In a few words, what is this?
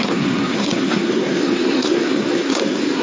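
security tag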